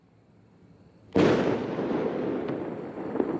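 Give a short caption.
Funke Himmelsstürmer firework rockets.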